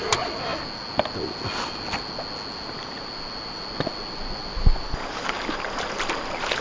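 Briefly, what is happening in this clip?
Night insects, crickets among them, chirring steadily in thin high tones with a faster pulsing buzz above. Close by, gear is handled.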